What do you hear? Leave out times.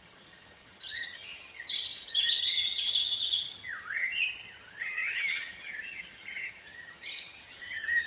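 Wild songbirds singing and chirping.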